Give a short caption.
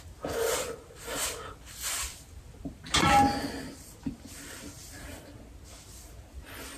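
A hairbrush stroking through thick natural hair.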